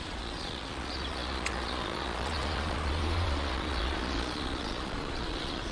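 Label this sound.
wind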